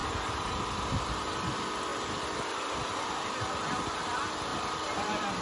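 A steady mechanical hum with several pitches held throughout, under scattered voices of a crowd in the street.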